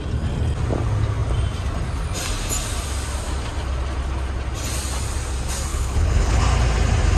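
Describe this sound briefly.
Heavy goods truck's diesel engine running, heard from inside the cab.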